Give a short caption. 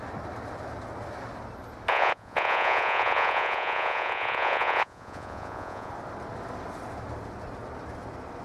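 Norfolk Southern freight train rolling past with steady wheel and car noise.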